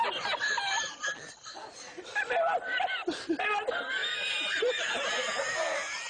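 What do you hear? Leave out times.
A man laughing uncontrollably in high-pitched, squealing bursts broken by short catches of breath.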